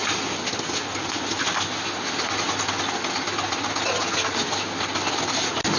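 Paper being cut out and handled with scissors: a few faint, scattered snips and paper rustles over a steady low background hum.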